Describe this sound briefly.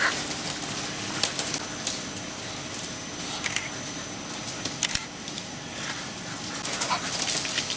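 Many caged ducks giving scattered short calls, with rattling on the wire cages, over the steady hum of large ventilation fans.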